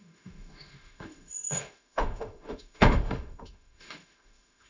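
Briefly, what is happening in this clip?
Irregular knocks and thuds in a small room.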